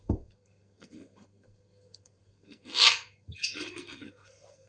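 Kittens play-fighting on a sofa: a soft thump a fraction of a second in, then rough bursts of scuffling and rustling, the loudest about three seconds in and another just after.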